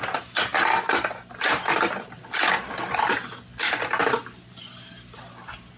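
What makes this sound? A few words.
plastic toys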